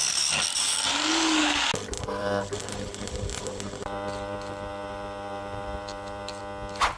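Electric arc welding: a loud, harsh crackling burst of about two seconds, then the welding machine's steady electrical hum, which stops with a sharp click near the end.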